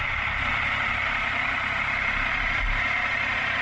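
Yamaha Tracer 900's three-cylinder engine running steadily, with a short low thud about three seconds in.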